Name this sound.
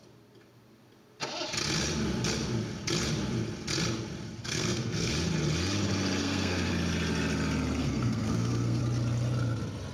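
car engine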